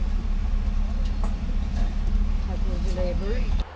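Car engine idling, heard from inside the cabin as a steady low rumble, with faint voices about three seconds in. The rumble cuts off suddenly near the end.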